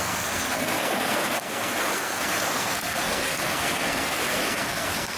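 Pool water splashing and sloshing as a California sea lion swims at the surface, over a steady rush of water.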